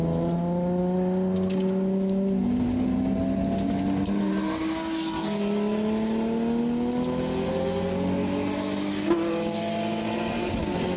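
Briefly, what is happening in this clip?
Nissan 350Z's 3.5-litre V6 heard from inside the cabin at track speed. The engine note climbs and falls repeatedly as the car accelerates and changes gear.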